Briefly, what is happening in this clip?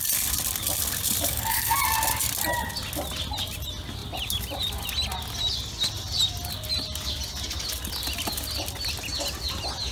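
A group of Pekin ducklings peeping and chirping continuously while they feed, with many quick short calls overlapping.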